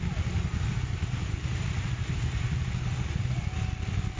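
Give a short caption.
Fireworks display: a steady low rumble of launches and bursts with a few wavering tones.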